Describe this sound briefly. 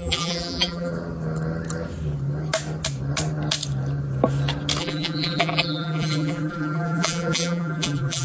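Walnuts being cracked open on a wooden board.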